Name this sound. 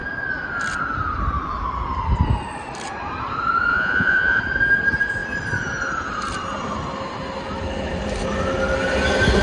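siren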